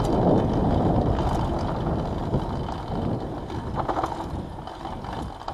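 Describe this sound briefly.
Mountain bike ridden fast on a dirt trail: tyre rumble and wind rush on the camera's microphone, with rattling and clicking from the bike over the bumps.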